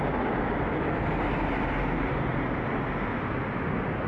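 Steady rumble of city traffic.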